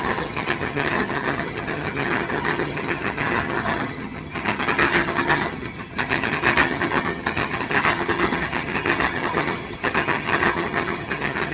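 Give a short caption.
Freight train cars (tank cars, gondolas and hoppers) rolling past, a continuous rumble with the wheels clattering repeatedly over the track switches.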